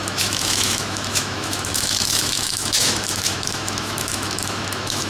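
Foil trading-card pack wrapper crinkling in bursts as it is torn open by hand, loudest about three seconds in.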